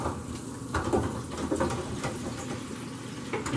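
Shrimp frying in an electric deep fryer, the hot oil bubbling and sizzling steadily, with a few light clicks and knocks as the fryer's basket handle and lid are handled.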